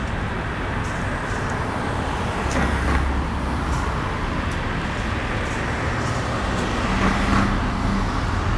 Bridlington, UK - Bridlington ... downtown ... soundscape ...
Bridlington soundscape ... traffic ... arcade ... voices ... two road sweepers push their carts by ... bird calls ... herring gull ... pied wagtail ... open lavalier mics clipped to hat ...